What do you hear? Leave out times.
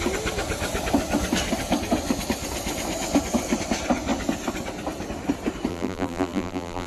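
A narrow-gauge Garratt steam locomotive standing and hissing steam.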